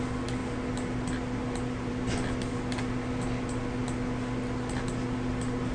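Computer mouse clicking, short sharp clicks at an irregular pace of about two a second, over a steady low electrical hum.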